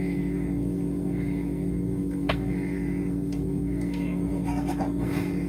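Small kitchen knife trimming excess pastry dough around the rim of a tart mould: faint scratchy strokes with a sharp click about two seconds in, over a steady low hum.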